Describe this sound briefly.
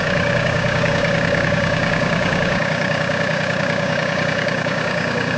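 New Holland Workmaster 25 compact tractor's three-cylinder diesel engine running at low speed as the tractor creeps forward.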